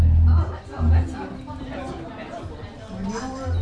Post Office, Weaverthorpe, Malton, UK - platinum jubilee celebrations in a village hall ...
platinum jubilee celebrations in a village hall ... weaverthorpe ... binaural dummy head with luhd in ear mics to zoom h5 ... displays refreshments ... a ukulele band ...